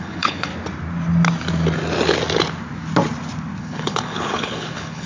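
Metal corkscrew tie-out stake being screwed into the ground with a wooden dowel as a lever: scattered sharp clicks and scrapes of metal against wood as it turns.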